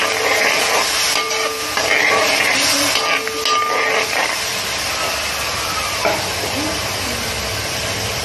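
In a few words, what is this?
sizzling pan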